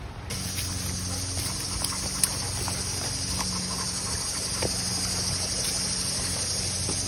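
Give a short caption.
Footsteps on the loose flat stones of a dry creek bed, with a few sharp clacks of stone on stone.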